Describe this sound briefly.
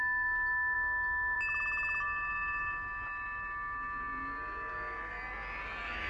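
Wind-chime-like ringing: several clear, high tones held and overlapping.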